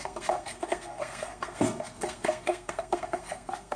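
Spoon beating a soft flour-and-water bakes batter in a plastic mixing bowl: a steady run of knocks and scrapes, about four a second, with two heavier knocks, one at the start and one about one and a half seconds in.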